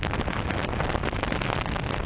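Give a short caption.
Steady wind rushing over the microphone on the deck of a moving ferry, mixed with the low noise of the boat's engine and the water.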